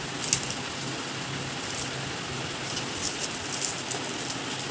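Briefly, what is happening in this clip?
Steady background noise with a faint low hum. Over it come a few sharp clicks and crinkles of plastic wrapping as a small wrapped speaker is handled and lifted out of its foam packing.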